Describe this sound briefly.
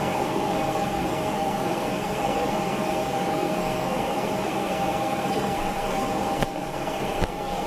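Steady whirring hum of a running kitchen appliance fan, holding two steady tones without change.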